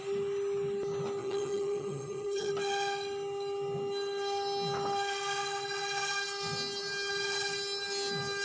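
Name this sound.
CNC router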